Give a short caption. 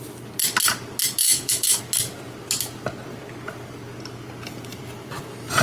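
Small bar clamp being set in place on a guitar body over a fresh glue repair.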